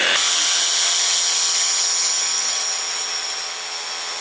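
Reciprocating saw with a Diablo Steel Demon metal-cutting blade, orbital action off, running steadily as it cuts through a steel rod, with a steady high whine over the noise of the cut. It eases off a little in loudness after about three seconds.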